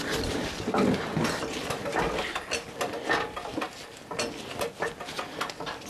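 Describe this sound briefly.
Hydraulic floor jack being pumped with its long handle to lift the car by the suspension, giving a run of light, irregular metallic clicks and knocks.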